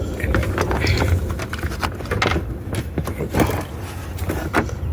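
Hand handling of car battery cables and a clamp terminal: scattered short knocks and clicks, roughly one a second, over a low steady hum.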